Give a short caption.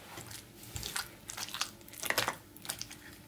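Metal fork stirring cottage cheese with raisins in a ceramic bowl, with wet squishing and repeated scraping and clinking against the bowl.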